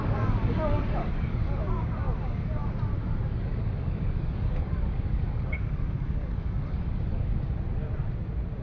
Jilin Rd., Taipei City - Walking on the road
Walking on the road, from Nong'an St. to Minquan E. Rd., A variety of restaurants and shops, Pedestrian, Traffic Sound, Motorcycle sound
Binaural recordings, ( Proposal to turn up the volume )
Zoom H4n+ Soundman OKM II